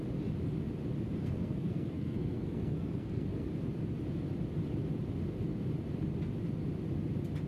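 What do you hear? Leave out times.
Steady cabin drone of an Airbus A319 airliner in flight, heard from a window seat: a low, even rumble of engine and airflow noise on descent toward landing.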